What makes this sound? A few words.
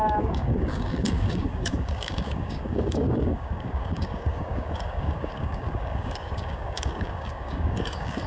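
roller skates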